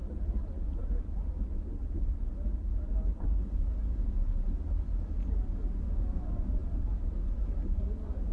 Spielbudenplatz, tankstelle, der arme teich
der arme teich, ein kleines Bassein mit Wasser, gelegen an der Reeperbahn in St. Pauli, dem Stadtviertel Hamburgs mit den wenigsten Grünflächen, stellte eine Ausnahmeerscheinung in der Reeperbahn dar. Das Bassein war von ein paar Koniferen umgeben und durch einen hohen Zaun vor dem Betreten abgesichert. Im Zuge des Umbaus des Tigerimbisses verschwand das Wasserbecken 2006. Die Aufnahmen stammen aus dem Jahr 2004 und wurden mit einem Hydrofon (Unterwassermikrofon) und einem Originalkopfmikrofon gemacht. Das Soundscape bildet zuerst den Sound unter Wasser ab und wechselt dann zu dem Geschehen über Wasser.
Hamburg, Germany, 11 December 2004